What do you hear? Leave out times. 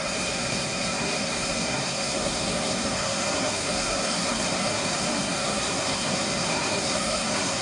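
A submersible ultrasonic transducer box running in a plastic tub of water, along with a small DC motor and pump beside it.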